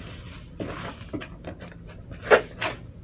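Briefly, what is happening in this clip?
Chickens pecking and scratching.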